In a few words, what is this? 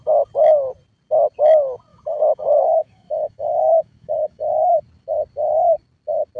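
dove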